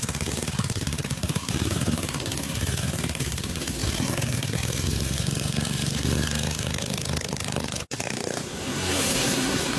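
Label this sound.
small engine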